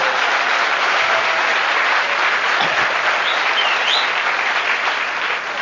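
Audience applauding: a steady, dense clatter of many hands clapping that eases off slightly near the end.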